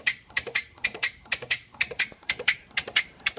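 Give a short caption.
Homemade wobbler steam engine idling slowly.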